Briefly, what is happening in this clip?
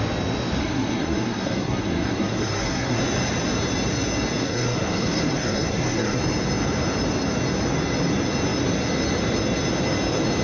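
Steady jet-engine noise from an airliner during pushback on the apron.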